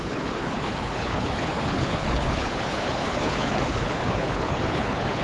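Mountain river rushing, a steady even sound of flowing water.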